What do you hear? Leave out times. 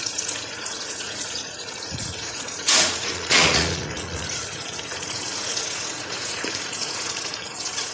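Boiled rice tipped from a plastic colander into a kadai of egg and potato masala, with a steady hiss underneath.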